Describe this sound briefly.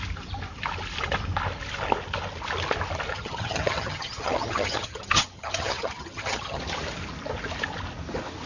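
A person wading through shallow floodwater, splashing and sloshing with each step.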